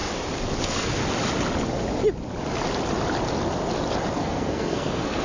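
Ocean surf washing up the beach in foamy swash, with wind buffeting the microphone. A brief sharp sound stands out about one and a half seconds in.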